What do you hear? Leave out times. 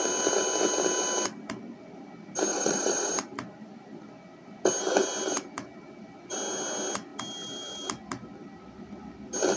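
A TEF6686 FM radio receiver's audio output while it is tuned across the band off-station.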